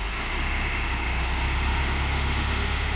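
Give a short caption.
Traffic on a mountain hairpin road: motorcycle and small truck engines passing.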